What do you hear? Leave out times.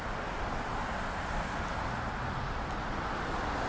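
City street traffic noise.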